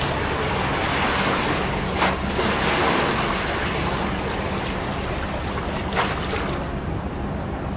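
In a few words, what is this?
waves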